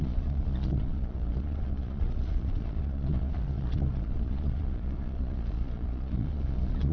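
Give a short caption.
Road noise inside a moving car on a wet street: a steady low rumble of engine and tyres, with a few light ticks now and then.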